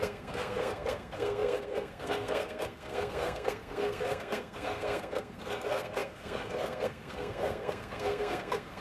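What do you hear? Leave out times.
Snack packing line running, with a multihead weigher and vibrating feed conveyors moving fried potato sticks.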